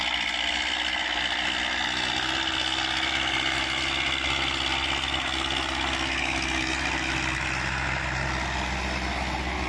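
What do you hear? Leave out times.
Four-wheel-drive farm tractor's diesel engine running steadily as it pulls a disc harrow through the soil.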